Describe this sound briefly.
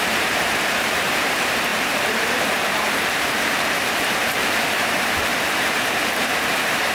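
Heavy rain falling steadily.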